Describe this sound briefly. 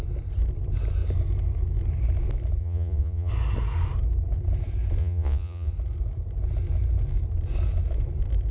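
Steady low rumble of wind buffeting the microphone of a handlebar-mounted camera on a road bike climbing a mountain pass, mixed with road vibration through the bars. Faint scattered ticks sound throughout.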